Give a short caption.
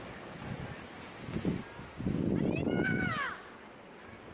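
Steady wash of small surf and wind on a sandy beach, with a few faint knocks.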